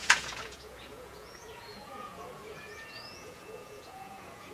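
Birds calling in the background: thin whistled notes, some gliding upward, over a low repeated call, with a brief sharp sound about a third of a second in.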